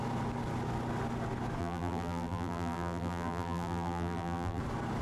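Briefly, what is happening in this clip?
Motor boat's engine running at a steady cruising pace with a constant low hum, over the rush of water along the hull.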